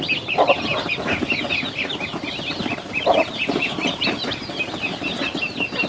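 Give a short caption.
A brood of ducklings and chicks peeping continuously in rapid, high chirps while they feed, with scattered short, lower notes through it.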